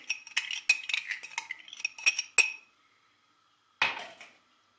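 Quick run of clinks and taps, with a ringing edge, as yogurt is knocked and scraped out of its tub into a plastic mixing bowl holding a hand mixer's metal beaters; it stops after two or three seconds. One short dull knock follows about four seconds in.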